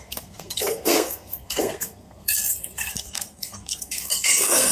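Forks and spoons clinking and scraping on ceramic plates while instant fried noodles and rice are eaten, with faint chewing: scattered short clicks, and a longer, louder noisy sound near the end.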